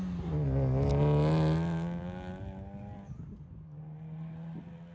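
Honda Civic Type R's turbocharged four-cylinder engine accelerating hard past and away. The revs drop at a gear change right at the start, climb again for about two seconds, then level off and fade as the car moves into the distance.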